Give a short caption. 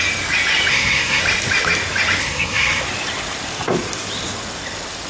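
Wild birds chirping outdoors.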